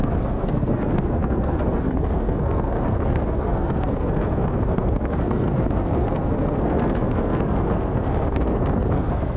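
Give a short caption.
Wind rushing over a GoPro's microphone at speed on a road-bike descent, a steady loud rush.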